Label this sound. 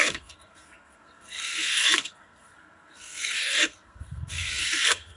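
knife cutting paper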